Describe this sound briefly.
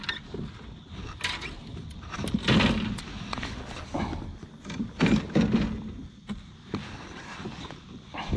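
Irregular knocks, clicks and bumps of handling on a fishing kayak.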